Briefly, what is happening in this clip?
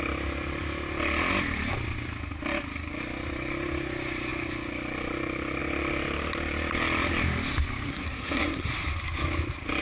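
Kawasaki KFX400 quad's single-cylinder four-stroke engine revving up and down as it rides a rough dirt track, with rattles and knocks from the bumps and wind rumble on the helmet camera.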